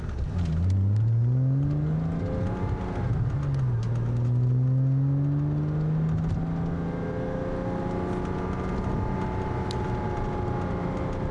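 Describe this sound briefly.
Porsche Cayman S flat-six through an AWE Tuning stainless catback exhaust, heard from inside the cabin while driving slowly.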